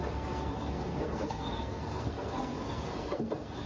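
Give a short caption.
Diesel railcar running on jointed track: a steady low engine drone under wheel rumble, with irregular clacks over the rail joints.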